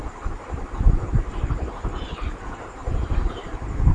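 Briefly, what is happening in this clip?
Low, uneven rumble of air buffeting the microphone, rising and falling irregularly throughout.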